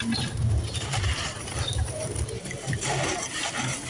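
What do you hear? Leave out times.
Dry, gritty red sand-cement chunks being crushed by hand and crumbling apart: many small crisp crackles and ticks as grains and bits fall.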